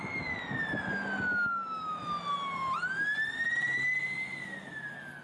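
Ambulance siren sounding a slow wail. The pitch falls over about three seconds, sweeps back up, and starts falling again, growing fainter near the end as the ambulance pulls away.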